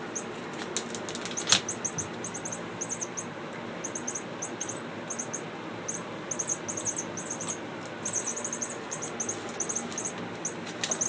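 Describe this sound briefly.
Kittens scuffling and playing on blankets and crumpled paper, making stop-start rustling and crinkling with a few light knocks.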